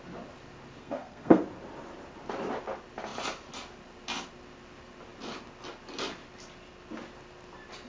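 Scattered small knocks and rustles in a room, a few each second or so, the loudest about a second in, with a faint steady hum in the second half.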